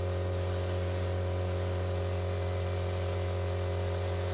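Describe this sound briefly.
Portable Multi-Vac industrial vacuum running with a steady hum while its 4-inch hose nozzle is buried in moist hay feed, building vacuum and drawing the material in slowly.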